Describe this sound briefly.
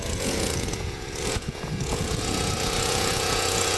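Handheld petrol ice auger engine running at high revs while drilling through lake ice.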